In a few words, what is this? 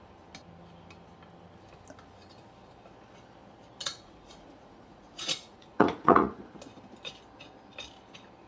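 screwdriver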